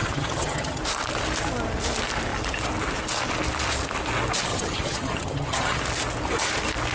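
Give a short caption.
Footsteps on a path, short scuffing steps at an uneven pace, with faint voices in the background.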